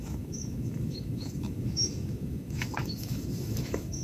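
Primer bulb of a Yamabiko-made chainsaw being pressed to prime the carburettor before starting: faint short squeaks and soft ticks, with one sharper click about three seconds in.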